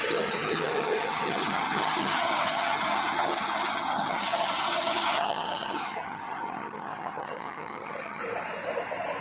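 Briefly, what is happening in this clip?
Paddy threshing machine running under load as straw is fed into it.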